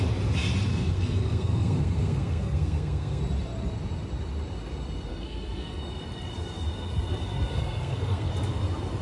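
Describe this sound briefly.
Hiroshima Electric Railway low-floor streetcars running past on street track.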